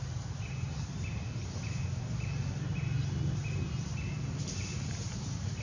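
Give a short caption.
Outdoor ambience over a steady low rumble.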